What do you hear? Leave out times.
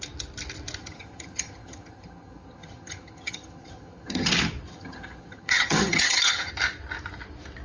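Small plastic toy cars clicking and rattling as they are handled, with scattered light clicks and a few longer rattles.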